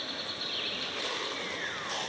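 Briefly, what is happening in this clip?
Outdoor forest ambience.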